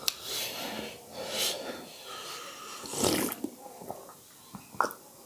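Heavy, hissing breaths in and out through the mouth, with a loud snort-like breath about three seconds in, from men who have just eaten green chillies and spicy achar, then a few small sips and swallows of water from a glass.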